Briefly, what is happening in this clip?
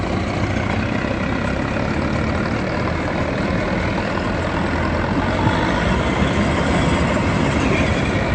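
Mahindra Arjun Novo 605 DI tractor's diesel engine running steadily while driving a tractor-mounted Balkar combine harvester cutting paddy.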